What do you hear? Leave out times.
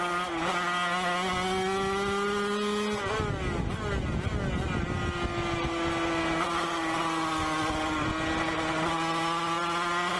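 Yamaha TZ250 two-stroke racing engine at full throttle: the revs climb and drop back with each quick upshift, again and again. Several times the steady note breaks into a rough, crackling off-throttle sound while braking and downshifting into corners.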